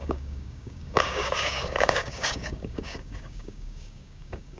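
Shears cutting through the plastic front bumper cover of a Toyota Tacoma: a run of short snips and crackles, with two longer rasping noises about one and two seconds in.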